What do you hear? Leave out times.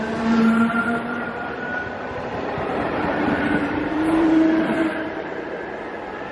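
Czech Railways class 460 electric multiple unit moving off past the platform, its traction motors whining in several slightly rising tones over wheel-on-rail rumble. The sound swells as the cars pass.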